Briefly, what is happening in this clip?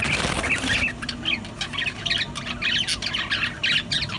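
A flock of budgerigars chattering: a continuous stream of many short, overlapping chirps and calls.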